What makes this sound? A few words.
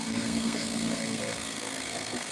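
power tool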